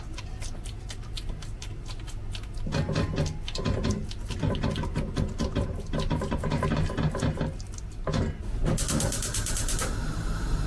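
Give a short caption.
Hand patting and pressing raw chicken kebab mince flat in a non-stick pot: a run of soft, sticky slaps and clicks.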